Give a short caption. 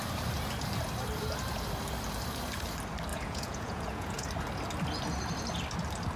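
Steady trickle of running water.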